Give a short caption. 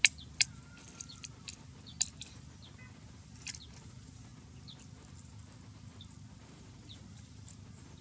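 A wooden stick tapping snail shells to crack them open.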